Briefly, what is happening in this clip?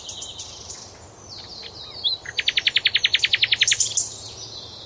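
Birds singing.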